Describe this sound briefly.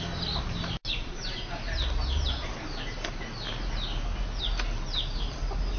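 Chickens clucking in the background, with many quick, high cheeps and chirps over a steady low hum.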